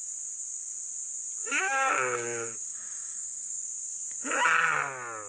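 A deer stag bleating in distress as a Komodo dragon eats it alive: two long calls about three seconds apart, each lasting about a second and falling in pitch.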